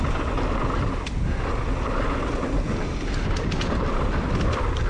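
Wind buffeting the microphone and knobby tyres rumbling over a dirt trail as a mountain bike descends at speed, with scattered ticks and rattles from the bike.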